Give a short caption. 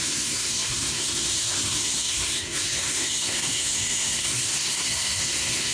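Electric drive motors and gearing of a remote-controlled LEGO Technic crawler, whirring with a steady hiss-like sound that cuts out and starts again several times as the crawler stops and drives on.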